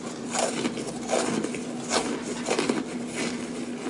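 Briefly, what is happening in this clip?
Close-up biting and crunching of dry, white, powdery chunks: many crisp crunches in irregular succession, over a faint steady hum.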